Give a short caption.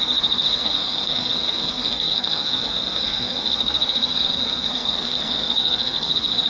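Insects trilling in a steady, high-pitched chorus, with a faint low hum beneath.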